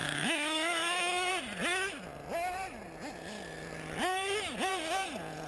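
Team Associated RC8 nitro buggy's LRP ZR.30 nitro engine, geared with an 18-tooth clutch bell. It idles, then revs hard about half a second in and holds full throttle for about a second. A string of short throttle blips follows, it drops back to idle, and it revs up again in quick blips near the end.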